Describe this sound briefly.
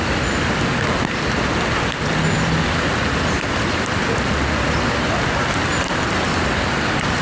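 Steady rain with a hiss of city traffic behind it, and scattered sharp taps of drops landing.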